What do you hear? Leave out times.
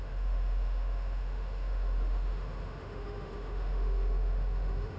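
Cat 336 excavator's diesel engine running inside the cab, with a hydraulic whine that steps up and down in pitch as the machine is worked.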